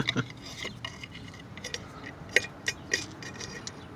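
A few scattered light clicks and taps from a hand handling the round air cleaner lid on the throttle-body intake.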